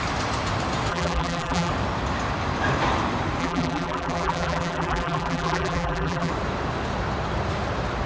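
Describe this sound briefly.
Freight cars of a long mixed freight train rolling past: a steady rumble of steel wheels on the rails.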